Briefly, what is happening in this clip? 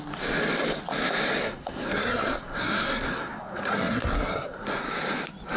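A man breathing hard close to the microphone, a quick, regular run of breaths in and out, with a few small clicks and rustles among them.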